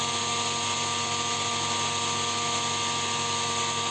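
Electric mixer grinder running at full speed, grinding black peppercorns in its small steel jar: a loud, steady motor whine over a rattling hum. It cuts off abruptly near the end.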